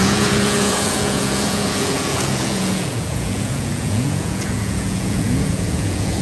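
Jet ski engine running at a steady pitch, then rising and falling in pitch from about three seconds in as the throttle changes, over the rush of water and wind.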